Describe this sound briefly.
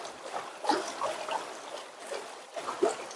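Water splashing and trickling in uneven spurts, broken by a few short pauses, with small clicks of handling.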